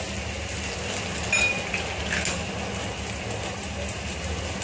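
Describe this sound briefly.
Semolina-coated clams shallow-frying in oil on a flat tava pan over a medium flame: a soft, steady sizzle with a few sharp crackles and pops.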